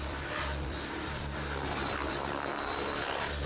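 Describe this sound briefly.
Thunder Tiger E700 electric radio-control helicopter flying aerobatics: a steady high whine from the motor and drive, with repeated whooshes from the main rotor blades as it swings through manoeuvres.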